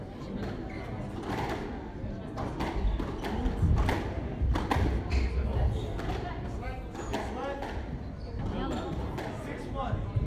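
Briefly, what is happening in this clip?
Squash rally: repeated sharp knocks of the ball coming off the rackets and the court walls, at irregular intervals, over people talking.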